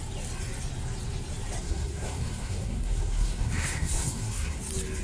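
A short harsh animal call about four seconds in, over a steady low rumble.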